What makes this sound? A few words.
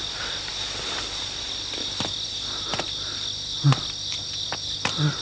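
cricket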